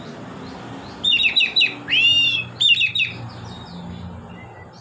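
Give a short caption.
Oriental magpie-robin singing.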